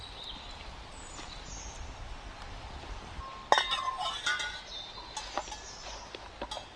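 Metal spatula clinking and scraping against an iron griddle (tawa) as a bajra rotla is lifted off it. A sharp clink comes about three and a half seconds in, followed by several lighter clinks and scrapes.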